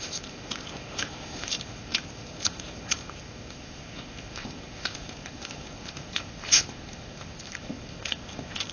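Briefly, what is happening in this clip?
Close-up eating sounds of French fries being chewed, with irregular sharp wet mouth clicks and smacks.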